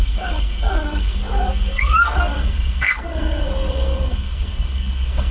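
20-day-old Border Collie puppies whimpering and yipping: a string of short falling whines, a higher squeal about two seconds in, then a sharp cry about three seconds in that trails off into a long falling whine. A steady low hum runs underneath.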